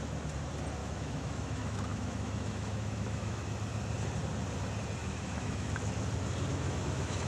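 Flat-fender Jeep rock crawler's engine running steadily at low revs as it crawls over rocks, under a steady rush of noise, a little louder near the end.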